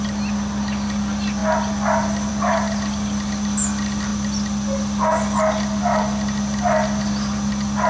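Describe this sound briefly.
Farmyard ambience: a steady low machine hum runs throughout.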